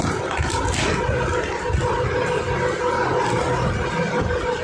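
A plastic cover crinkling as a folded bedsheet is handled and pulled from it, with sharp crackles in the first second. Then softer rustling of cloth and plastic over a steady background hum.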